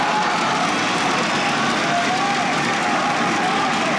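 Gymnasium crowd noise: a steady din of many voices calling and cheering, mixed with clapping from the team benches.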